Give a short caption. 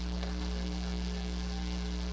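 Steady 60 Hz mains hum, induced into the camera's audio because the camera was powered from its AC adapter while recording: a ground-loop fault in the recording. A few sharp clicks sound over it.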